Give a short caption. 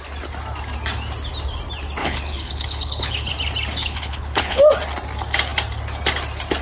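Wire chain-link fence clinking and rattling as a child climbs over it.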